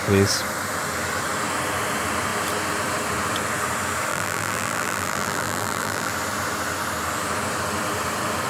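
Steady, even hiss of air from a fan, unchanging for several seconds.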